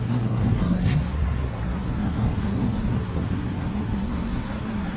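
Car engines running on the road: a steady low hum whose pitch shifts about a second in as vehicles idle and pass.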